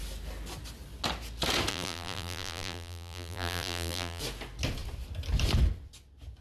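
Rustling and handling noise from a parka and the hand-held phone while walking, with scattered clicks and a heavy low thump near the end, after which the low background hum stops.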